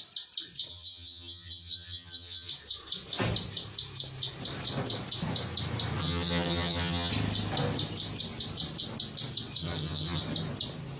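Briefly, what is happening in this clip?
Plain prinia (prenjak sawah) calling in a long, rapid string of sharp, evenly spaced high notes, kept up without a break.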